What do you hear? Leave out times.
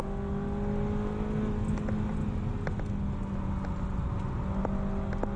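Honda Civic Type R's 2.0-litre K20 four-cylinder engine heard from inside the cabin, running hard at high revs with steady road and tyre rumble underneath.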